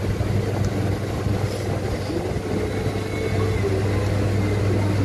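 A steady low engine-like hum runs throughout, with faint voices in the background.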